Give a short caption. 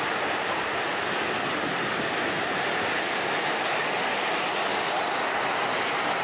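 Ocean surf.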